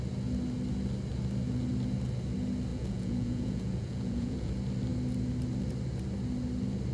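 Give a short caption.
Jet airliner cabin noise during the climb after takeoff.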